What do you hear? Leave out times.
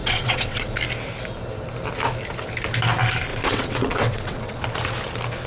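Foil trading-card packs crinkling and clicking against each other as they are lifted out of a cardboard hobby box and stacked on a table, a scatter of short sharp taps and rustles.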